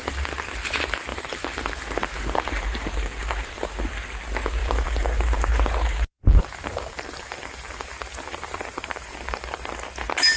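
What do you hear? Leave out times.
Steady rain, with fine drops pattering densely.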